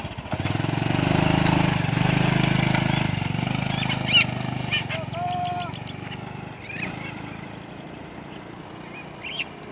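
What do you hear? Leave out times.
Honda underbone motorcycle's small single-cylinder engine running.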